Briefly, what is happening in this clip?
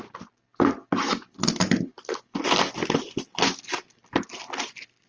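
Clear plastic shrink-wrap being torn off and crumpled by hand while cardboard boxes of trading-card packs are handled: irregular crackling and rustling, in short bursts with brief pauses between them.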